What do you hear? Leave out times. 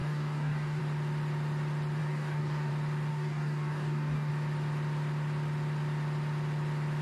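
Belt-driven circular sawmill running: a loud, steady machine hum that holds unchanged throughout.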